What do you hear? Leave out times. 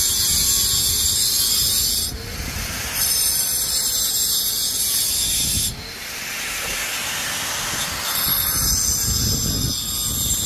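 Electric angle grinder grinding a concrete surface: a loud, steady high whine with a motor tone that dips and wavers as the wheel is pressed into the work.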